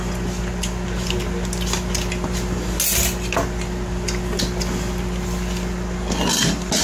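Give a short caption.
A metal ladle clinking against a metal ramen pot and a bowl as noodles and broth are served.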